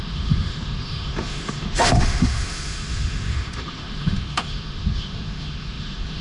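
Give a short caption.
Outdoor ambience dominated by wind rumbling on the microphone.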